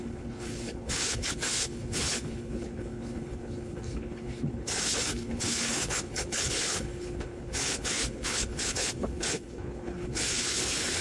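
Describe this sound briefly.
Sandblast cabinet gun blasting abrasive at reel mower parts to strip old rust and paint.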